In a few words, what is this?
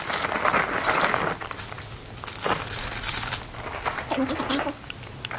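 plastic packet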